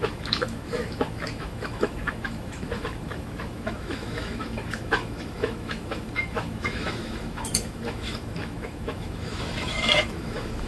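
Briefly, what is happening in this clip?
Close-up eating sounds of tomato jeon: chewing with a stream of small clicks.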